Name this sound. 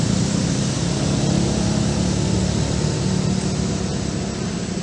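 vehicle engine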